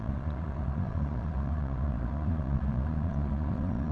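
Steady low background rumble, with no distinct events.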